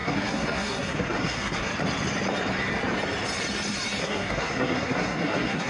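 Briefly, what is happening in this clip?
Pakistan Railways passenger coaches rolling past at close range: the steady wheel-on-rail noise of a long train going by.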